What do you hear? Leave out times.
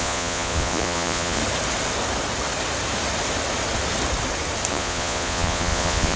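Swollen creek in flood, fast brown water rushing and churning over rapids: a steady, even rush.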